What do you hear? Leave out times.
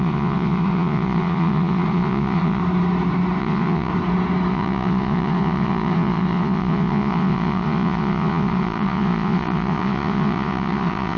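English Electric Lightning's Rolls-Royce Avon jet engine starting.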